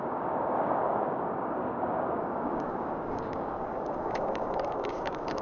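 Wind blowing hard across the microphone in a snowstorm, a steady rushing noise. From about halfway in, irregular crisp crunches of footsteps on packed snow come through.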